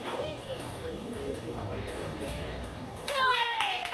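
Indistinct voices chattering in a large hall. Near the end, a louder, high sound slides down in pitch over about half a second.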